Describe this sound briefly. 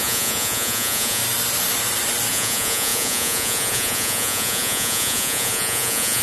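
A power tool running steadily: an even, continuous hiss with a faint low hum underneath.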